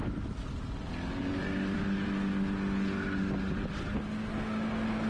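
Inflatable dinghy's outboard motor running under way, a steady hum over a low rumble of water and wind on the microphone. The hum comes in about a second in and steps slightly higher in pitch a little before the end.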